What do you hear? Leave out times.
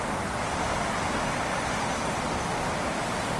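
Steady city road traffic noise: cars and a bus passing.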